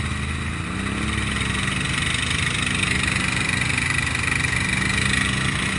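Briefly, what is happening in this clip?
ATV engine idling steadily, its pitch wavering up and down at times.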